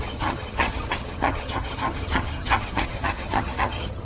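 Rubber bulb air blower squeezed over and over, each squeeze a short puff of air, about three or four a second, stopping about four seconds in. It is blowing dust out of a DSLR's open mount onto the locked-up sensor during sensor cleaning.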